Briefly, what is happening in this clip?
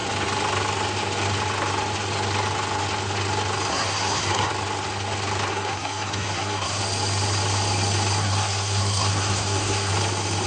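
Myford ML7 lathe running with a steady motor and drive hum while taking a light skim cut along a test bar, made to check for a turning taper after adjusting the bed.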